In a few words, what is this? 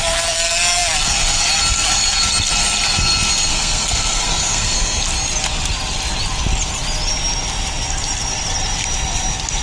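model boat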